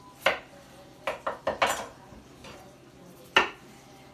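Kitchen knife cutting red potatoes on a wooden cutting board: about six sharp, uneven knocks, several bunched together in the middle.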